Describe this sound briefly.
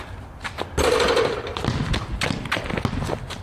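Basketball dribbled on a concrete slab: a series of sharp, unevenly spaced bounces.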